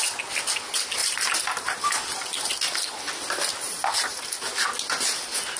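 Dogs' claws clicking and scuffing irregularly on a tiled floor as the dogs move about.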